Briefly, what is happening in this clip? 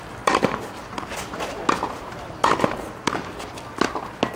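Tennis rally on a clay court.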